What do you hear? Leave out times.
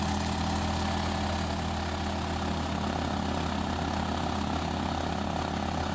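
SportCruiser light-sport airplane's propeller engine running at a steady low power, as when taxiing, growing louder as the plane draws near.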